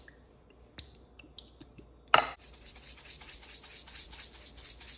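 A sharp knock a little over two seconds in, then a hand-twisted spice grinder grinding seasoning onto steaks in a quick, even rasping rhythm of about five strokes a second.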